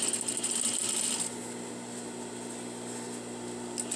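Sewing machine stitching through fabric in a short fast run that stops about one and a half seconds in. The machine's motor keeps humming steadily until stitching starts again at the end.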